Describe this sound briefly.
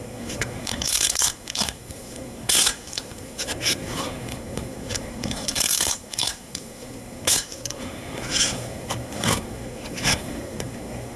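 The shutter of a 1950s David White Stereo Realist stereo camera is cocked and fired again and again at different speeds while it is tested, along with small clicks of the controls.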